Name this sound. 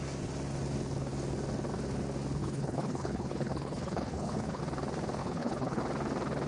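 helicopter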